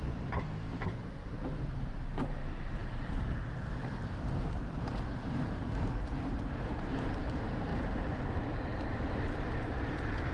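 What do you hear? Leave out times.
Street traffic heard over a steady wind rumble on the microphone.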